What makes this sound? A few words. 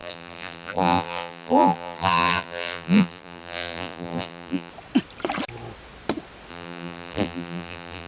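frog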